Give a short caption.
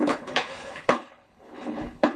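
Handling noise from a Samsung HW-B750D soundbar and its HDMI cable being turned over and set down on a tabletop: rustling and scraping.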